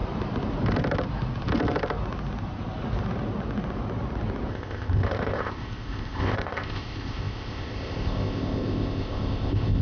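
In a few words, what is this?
tram bell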